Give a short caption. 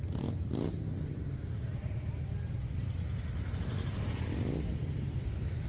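Harley-Davidson V-twin motorcycle engines rumbling in a group ride, revved up and down several times, with a few short sharp cracks.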